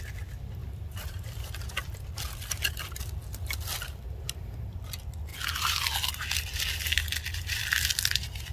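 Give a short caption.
Dry twigs and tinder crunched, snapped and crumpled by hand while tinder is readied for a campfire: a run of light cracks and crackles.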